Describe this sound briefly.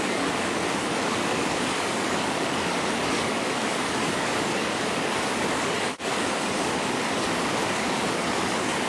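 Whitewater rapids rushing over boulders in a creek.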